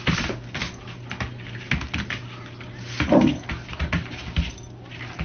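Golden retriever puppy's collar tags jingling and its paws scuffing on a foam play mat as it bounces about, a string of short clicks and rustles, with one brief cry about three seconds in.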